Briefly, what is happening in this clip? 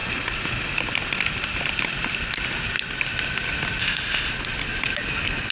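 Suzuki V-Strom 650's V-twin engine running steadily at low town speed, with scattered sharp clicks over the motor and road noise.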